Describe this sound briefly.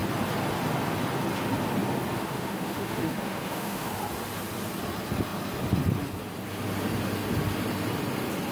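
Automatic band-saw maxi-roll tissue cutter and its conveyor running: a loud, steady machine noise like a rushing hiss, broken by a few dull thumps.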